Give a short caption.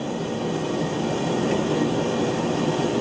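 Two last hammer blows on hot steel on the anvil.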